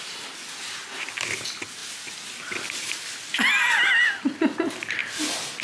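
A short, high-pitched, wavering vocal squeal from a person, lasting under a second about two-thirds of the way in, amid faint light clicks and rustling.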